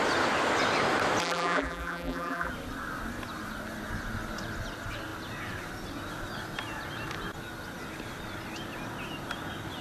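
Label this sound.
stream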